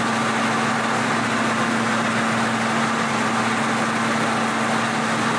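Steady machine hum with a constant low tone, unchanging in level.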